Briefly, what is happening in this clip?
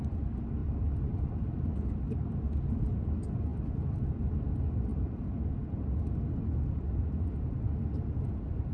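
Steady low road and engine noise of a car driving at highway speed, heard from inside the cabin.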